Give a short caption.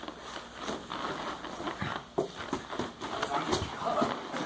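Jiu-jitsu grappling on foam mats: gi cloth rustling and scuffing, with short knocks of hands, feet and bodies on the mat.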